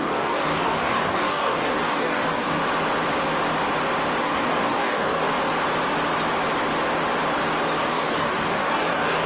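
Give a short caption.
Detroit Diesel 6-71 two-stroke inline-six diesel running steadily at speed, loud and unchanging, with a steady low tone under a dense, raspy engine noise.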